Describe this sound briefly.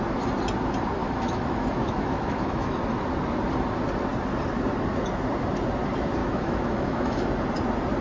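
Steady rushing cabin noise of an airliner in flight, engine and airflow noise heavy in the deep end.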